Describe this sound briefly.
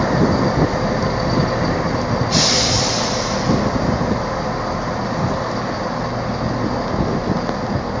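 Chiltern Railways Class 168 diesel multiple unit at the platform, its diesel engines running with a low rumble.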